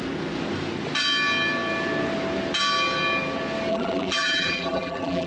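Church tower bell struck three times, about a second and a half apart, each stroke ringing on and fading, with a low hum lingering between strokes over steady street noise.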